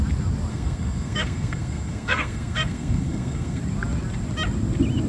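Gulls giving about six short, harsh calls at uneven intervals, over a steady low rumble.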